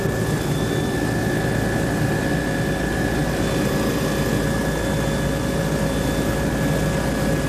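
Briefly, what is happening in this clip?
Steady drone of a low-flying survey aircraft's engine, heard from inside the cabin, with several steady tones held throughout.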